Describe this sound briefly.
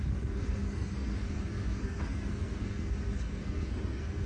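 ED4M electric multiple unit rolling slowly into the terminus: a steady low rumble with a constant hum over it.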